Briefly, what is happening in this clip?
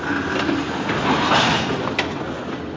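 Freight train of loaded covered hopper cars rolling past, steel wheels clattering over the rail joints in a steady stream of clicks.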